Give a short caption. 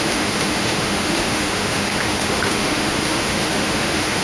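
Ragdoll cat chewing and crunching dry kibble from a stainless steel bowl: faint, irregular crunches and clicks.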